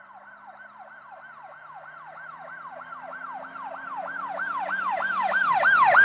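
A yelping siren, rising and falling in pitch about three times a second, growing steadily louder from faint to loud.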